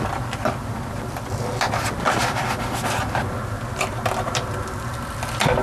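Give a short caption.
Hands handling a cardboard box shroud wrapped around a vent hose fitting: scattered light rustles, taps and clicks.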